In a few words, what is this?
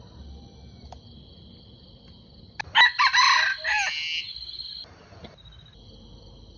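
rooster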